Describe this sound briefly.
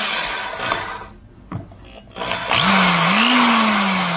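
Bosch GSB 13 RE impact drill boring holes into a wall: a short burst of drilling, a brief lull.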